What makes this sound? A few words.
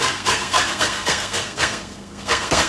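grater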